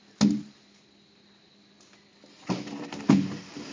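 Thick freshly sawn bayur wood planks knocking against each other and the ground as they are moved: one sharp heavy knock about half a second in, then two more knocks with a short clatter near the end.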